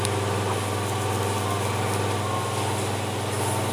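Steady low electrical hum with evenly spaced overtones, with a faint click about a quarter second in.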